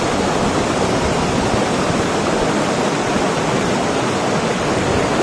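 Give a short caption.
Shallow rocky stream rushing and splashing over stones in a steady rush of water.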